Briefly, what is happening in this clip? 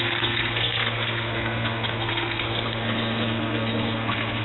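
Shallow stream trickling over stones.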